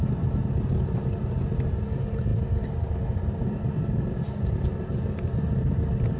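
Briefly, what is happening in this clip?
Small boat's engine running steadily, a low drone with a constant hum, mixed with wind rumble on the microphone.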